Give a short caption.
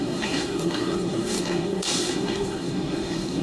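Scissors cutting open a plastic shipping bag and being handled on a stainless steel table: a few sharp clicks and knocks.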